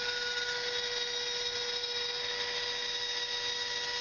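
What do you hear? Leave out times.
Hobby CNC router's spindle and small end mill milling slots in aluminium plate: a steady whine with higher tones that come and go as the cutter moves through the metal.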